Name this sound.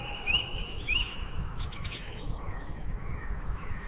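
birds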